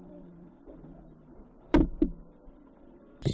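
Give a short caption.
Water splashing and crackling against an action camera held low on a paddled kayak, with frequent sharp knocks.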